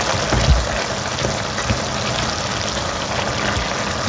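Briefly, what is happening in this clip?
Beef cubes in water simmering in a pan, a steady crackling bubble over a low rumble.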